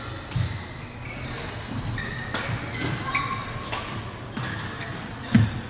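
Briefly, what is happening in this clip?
Badminton doubles rally in a large, echoing sports hall: sharp racket strikes on the shuttlecock, heavy footfalls thumping on the court and short sneaker squeaks, over background clicks from neighbouring courts and crowd chatter.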